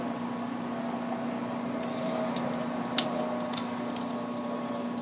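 Steady low electrical hum of an appliance or fan in a small room, with one sharp click about two and a half seconds in.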